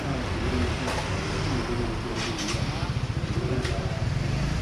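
A motor vehicle engine running steady and low, settling into a rapid low pulsing about three seconds in, with a few sharp clicks over it.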